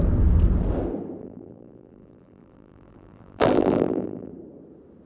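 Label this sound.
pistol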